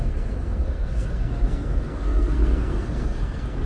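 Steady low rumble of road traffic, cars and buses running along a city street.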